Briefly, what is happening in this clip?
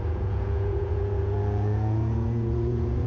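Mazda RX-7 race car's rotary engine at full racing speed.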